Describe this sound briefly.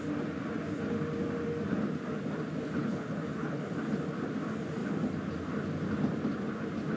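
Tokyo Monorail train running along the line, heard from inside the car: a steady rumble from its rubber tyres on the guideway beam.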